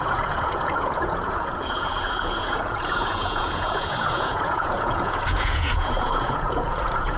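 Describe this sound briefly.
Scuba divers breathing through their regulators, heard underwater.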